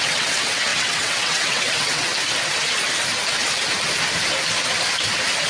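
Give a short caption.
Hail and heavy rain falling on wet pavement and puddles: a steady hiss with many small sharp ticks of hailstones striking.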